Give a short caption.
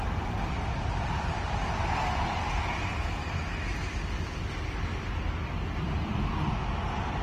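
Steady noise of highway traffic with a low rumble, swelling and easing now and then as vehicles pass.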